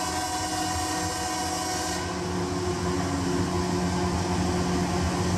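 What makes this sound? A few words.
train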